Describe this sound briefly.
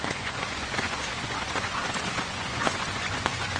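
Dog gnawing and tearing at a coconut husk: faint, irregular crackling and crunching of the fibrous husk.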